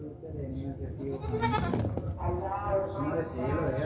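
Nagra goat kids bleating, several wavering calls one after another, with a few sharp knocks about two seconds in.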